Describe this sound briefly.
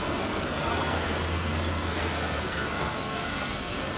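Steady mechanical roar with a faint constant whine.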